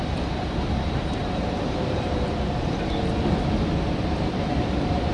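Steady low rumble of a boat's engine with a wash of water and wind noise, a little louder from about half a second in.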